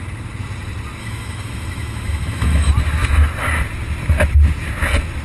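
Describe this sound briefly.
ATV engines idling at low level.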